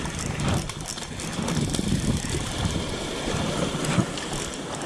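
Wind rumbling on the microphone over small waves washing on a shell beach, with a few brief splashes as a hooked cownose ray thrashes in the shallow surf.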